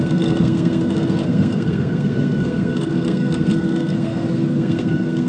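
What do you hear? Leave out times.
Boeing 737-700's CFM56 jet engines and airframe heard from inside the cabin during the landing roll.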